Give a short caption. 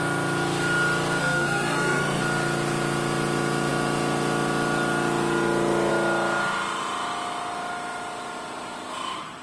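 Park Industries Saber 5-axis CNC bridge saw cutting a stone countertop slab, its blade running wet: a steady machine whine over a hiss.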